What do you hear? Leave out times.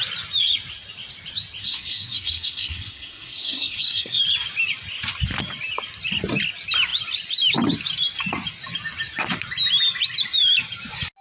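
Small birds chirping in quick series of short, high notes that swoop up and down, with a few low thuds in between.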